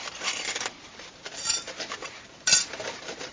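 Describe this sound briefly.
Knife and metal plates being handled close up: irregular metallic clinks, taps and scrapes, some sharper than others.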